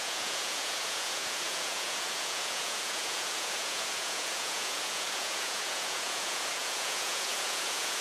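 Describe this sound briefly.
Strong wind rushing steadily through the trees, swelling slightly.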